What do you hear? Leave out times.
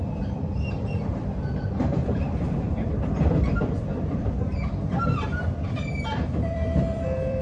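Kawasaki Heavy Industries C151 MRT train heard from inside the carriage, running at speed: a steady rumble of wheels on rail with a steady hum.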